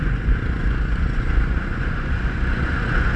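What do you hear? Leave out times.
Dirt bike engine running steadily under way, with wind noise on the helmet-mounted microphone.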